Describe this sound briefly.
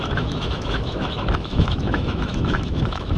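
Running footsteps on dirt and grass, with uneven thuds and many small clicks and rattles of the runner's gear.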